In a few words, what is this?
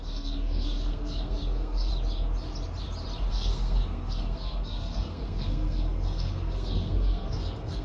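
bird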